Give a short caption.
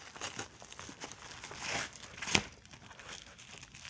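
Mail package being torn open by hand: wrapping crinkling and tearing in irregular bursts.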